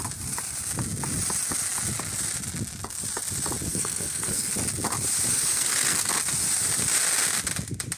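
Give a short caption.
World Class Fireworks 'Motor Mouth' firework cake going off: a continuous, loud barrage of shots launching sparking tails, with dense crackling over a steady high hiss.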